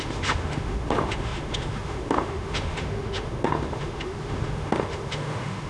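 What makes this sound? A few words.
tennis ball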